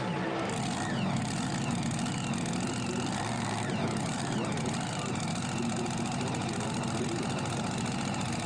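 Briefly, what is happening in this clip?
Mini modified pulling tractors' supercharged V8 engines at full throttle under load.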